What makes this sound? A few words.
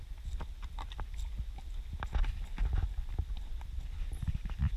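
footsteps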